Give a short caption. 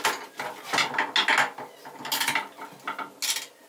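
Hand work on a milling machine's spindle head: irregular metallic clicks, knocks and scrapes of tools and parts, coming in quick clusters at times.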